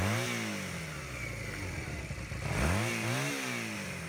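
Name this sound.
motorcycle engine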